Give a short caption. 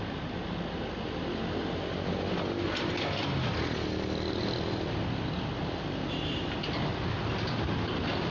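Komatsu PC78UU excavator's diesel engine running steadily under load while its bucket breaks down a masonry wall, with several knocks and scrapes of concrete and brick rubble coming down.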